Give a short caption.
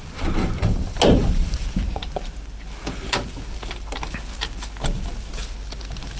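Metal hasp latch on a wooden door clicking and clanking as it is flipped and fastened, with knocks of the door against its frame.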